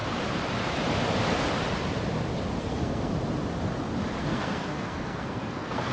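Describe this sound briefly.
Ocean surf breaking and washing up on a sandy beach.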